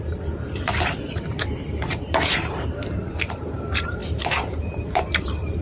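Metal spoon clinking and scraping against a bowl of rice and goat curry, with chewing in between: a handful of short sharp clicks over a steady low hum.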